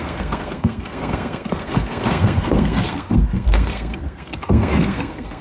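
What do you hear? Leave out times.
Wrapping being pulled out of a cardboard box and torn open: irregular crinkling and rustling, with a few sharper bumps from handling the box.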